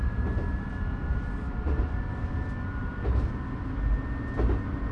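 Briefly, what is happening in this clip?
Diesel railcar running along single track, heard from the cab: a steady low rumble of engine and wheels on rail, with a whine that climbs slowly in pitch and scattered sharp clicks from the rail joints.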